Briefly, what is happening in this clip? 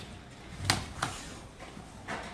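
Handling of metal mosquito-net frame profiles on a work table: a scattering of light clicks and taps with a few short scrapes.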